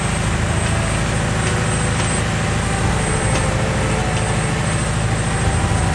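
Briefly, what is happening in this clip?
Motor yacht's engine running steadily under way, a low drone heard from inside the wheelhouse, with the rush of water along the hull.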